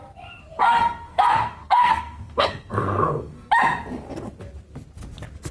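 Boxer puppy barking in play: a quick run of about seven sharp, high yaps over four seconds, one of them rougher and growly. Near the end there are only light clicks and taps.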